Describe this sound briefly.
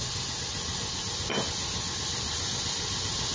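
A thin metal pry tool picking and levering at the crankshaft front oil seal of an Isuzu 4HF1 diesel engine: scattered light metal clicks and taps in several runs.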